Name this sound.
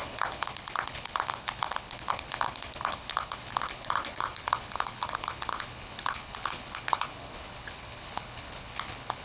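fingernail tapping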